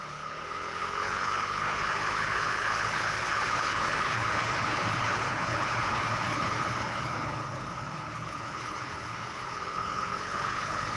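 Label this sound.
motorcycle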